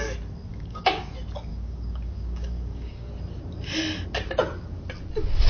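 A badly wounded woman's ragged, choking gasps, a few short breaths spaced out over several seconds. Near the end a loud swell of horror score rises suddenly and drowns them out.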